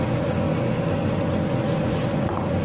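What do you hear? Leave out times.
Steady hum and hiss of a pan of rice and noodles cooking in water on the stove, with a few faint light taps.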